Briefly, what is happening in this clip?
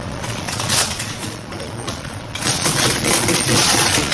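Paper wrapping crinkling and rustling as a cake is unwrapped, with scattered light clicks and taps of a knife against the dish.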